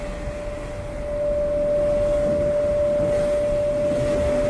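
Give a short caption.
Gusting wind buffeting the microphone on an open ship's deck, with a steady high tone that holds one pitch throughout and swells and fades with the gusts.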